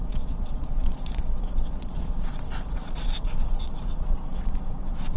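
Soil substrate and dry leaf litter tipped and pushed by hand out of a clear plastic cup into a plastic enclosure: scattered soft patters and crackles of falling substrate and leaves, over a steady low hum.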